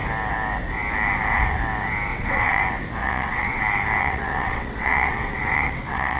El Risco, Agaete, Las Palmas, Spain - frogs at night
evening frogs before the storm
27 February 2018, ~19:00